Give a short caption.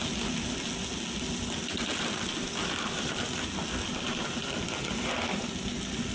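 Beef and eggs sizzling on a Blackstone flat-top griddle, a steady frying hiss.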